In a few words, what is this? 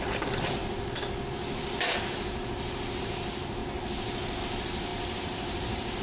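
machine hum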